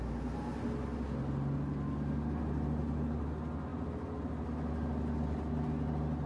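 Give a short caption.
City transit bus heard from inside the passenger cabin.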